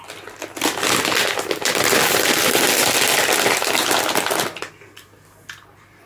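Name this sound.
snack bag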